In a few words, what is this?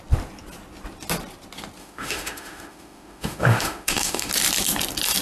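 foil wrapper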